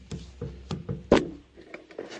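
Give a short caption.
Scattered metal clinks and knocks as steel seat-cutting tooling is handled and fitted into a valve guide of a cast-iron small-block Chevy cylinder head.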